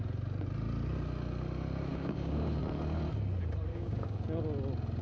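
A vehicle engine running at a steady pace while driving along a rough dirt track. It is a loud, steady low drone that cuts in abruptly just after the start.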